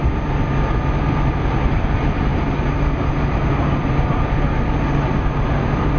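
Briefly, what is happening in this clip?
Parked motorcoach's diesel engine idling with a steady low hum.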